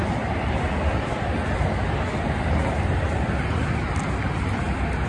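Steady low outdoor rumble with no distinct events: wind on the phone's microphone over the hum of distant road traffic.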